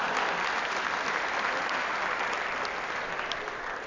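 Live theatre audience applauding, a steady dense clatter of many hands clapping that dies down at the end.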